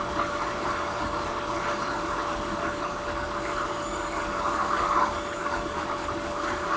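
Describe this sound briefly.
Drill press spinning a small sanding drum against a briar pipe bowl: a steady motor hum with one held tone, under a scratchy sanding noise that swells and eases as the pipe is pressed in and turned.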